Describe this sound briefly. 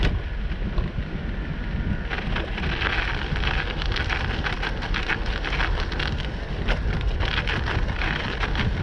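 Tyres crackling and crunching steadily over a thin layer of snow on a paved path, with wind rumbling on the microphone.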